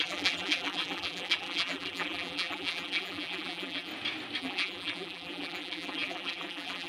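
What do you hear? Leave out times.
Stone-crushing plant running: a jaw crusher and its belt conveyors, with a dense rapid rattle of crushed stone over a steady machine hum.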